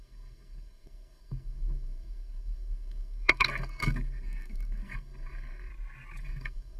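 Low wind rumble and handling noise on a handheld outdoor camera's microphone, with a sharp click about three and a half seconds in followed by a few seconds of scratchy rustling that stops suddenly near the end.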